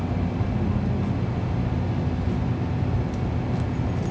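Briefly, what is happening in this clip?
Steady low hum and rumble of convenience-store background noise at the counter, with a few faint ticks scattered through it.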